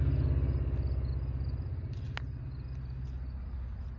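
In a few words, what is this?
vehicle engine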